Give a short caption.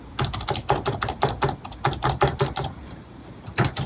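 Typing on compact wireless keyboards tried one after another, in short runs of quick key clicks with pauses between.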